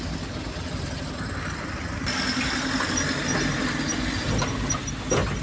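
Truck being driven, heard from inside the cab: steady engine and road rumble. In the second half a faint high-pitched squeak repeats a few times a second, and there is one sharp knock near the end.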